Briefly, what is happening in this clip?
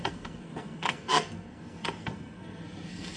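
Ceramic cups and lids being handled on a hotel tea tray: a scattering of light clinks and knocks.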